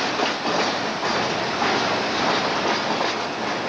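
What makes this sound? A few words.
freight train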